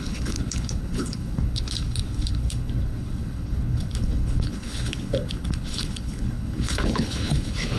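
Small clicks and rustling of latex-gloved hands working a plastic two-pin wire connector to plug the sending unit back in, with a few sharper plastic clicks about four and six and a half seconds in, over a faint low hum.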